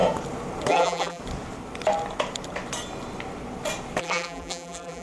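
Kitchen handling sounds while saheena is rolled: two soft rustling swishes near the start, then a handful of light, scattered clinks of utensils and dishes.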